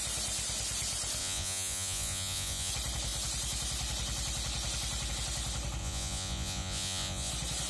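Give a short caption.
Homemade circular sawmill's engine running steadily with a fast, even beat, with a constant high hiss from the spinning saw as a long timber beam is fed through it.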